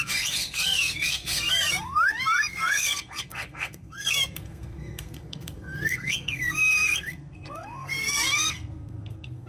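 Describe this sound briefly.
Alexandrine parakeets calling: a busy string of short, shrill squawks and chirps that sweep up and down in pitch. Some come in quick runs of three or four, with brief pauses between the bursts.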